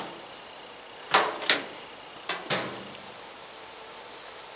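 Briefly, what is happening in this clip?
Clothes dryer tipped upright off a hand truck and set down on the ground, with the hand truck pulled away.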